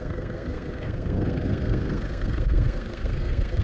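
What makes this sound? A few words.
pickup truck engine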